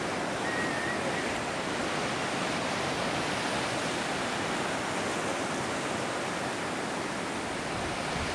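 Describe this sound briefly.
Small breakers and foaming surf washing up a sandy beach.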